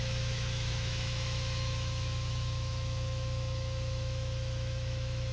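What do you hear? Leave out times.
The 2008 Honda Civic Si idles while its new 12-inch Spal electric radiator fan runs as a steady, super loud rush of air over a low hum. The fan is on because the engine has reached running temperature.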